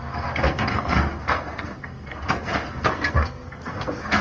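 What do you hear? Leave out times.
Doosan tracked excavator's diesel engine running steadily under load while its steel bucket shoves and scrapes rock.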